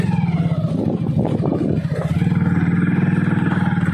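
Motorbike engine running steadily under a rider, heard from the pillion seat, with a brief knock about one and a half seconds in.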